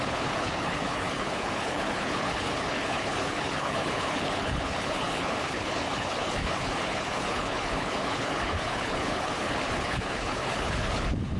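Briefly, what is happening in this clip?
Whitewater rapids of the Urubamba River rushing steadily, a dense, even water noise.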